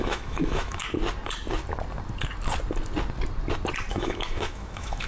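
Close-miked mouth sounds of a person chewing and biting soft braised pork belly (hong shao rou). Many short, irregular clicks and smacks follow each other without a break.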